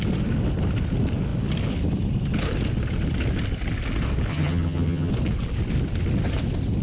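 Steady rush of wind on the microphone and the rumble of a mountain bike's tyres rolling fast over a dirt trail, with frequent small clicks and rattles from the bike.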